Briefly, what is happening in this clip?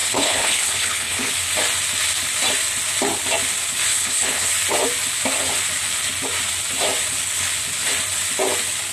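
Basmati rice and vegetables sizzling in a hot metal kadai while being stir-fried, with a steady frying hiss.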